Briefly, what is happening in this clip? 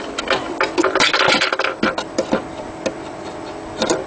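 Irregular clicks, knocks and rattles from handling an antique sewing machine's wooden carrying case: the cover fitted onto its base and the small metal hook latches and lock plate worked by hand.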